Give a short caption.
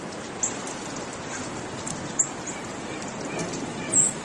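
Small birds giving short, high chirps, a handful of times, over a steady outdoor hiss.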